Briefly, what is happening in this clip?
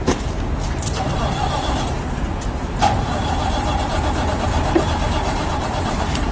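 A motor vehicle engine running nearby.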